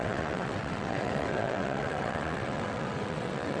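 Steady indoor background noise with faint, indistinct voices murmuring.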